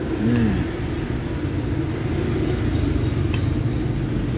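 Steady low rumble of a motor vehicle engine running, with a few light clinks of a metal spoon against a ceramic plate.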